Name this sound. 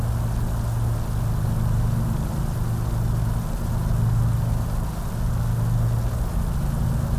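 rumble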